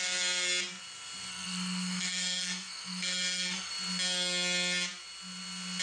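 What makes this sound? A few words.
rotary tool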